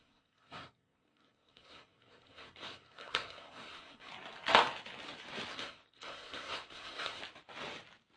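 Plastic courier packet and clear poly clothing bags crinkling and rustling in irregular bursts as they are opened and handled, with a louder sharp crackle about four and a half seconds in.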